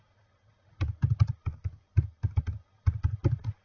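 Typing on a computer keyboard: a quick run of keystroke clicks starting about half a second in, with a short pause near the middle, as a short phrase of about a dozen characters is typed.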